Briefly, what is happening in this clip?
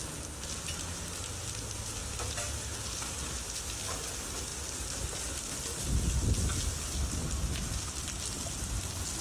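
Hail and rain falling on stone paving: a dense, steady hiss with scattered sharp ticks as single hailstones strike.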